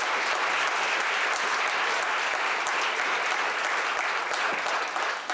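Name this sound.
applause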